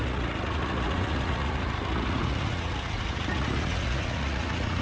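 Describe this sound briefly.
Air-cooled VMZ diesel engine from a T-28 tractor running steadily at idle just after a major overhaul, with an even low pulse.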